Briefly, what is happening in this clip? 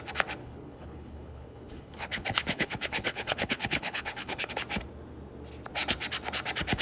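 A coin scraping the latex coating off a paper scratch-off lottery ticket in rapid back-and-forth strokes. It comes in four spells with short pauses between them.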